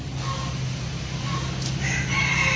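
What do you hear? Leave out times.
A rooster crowing.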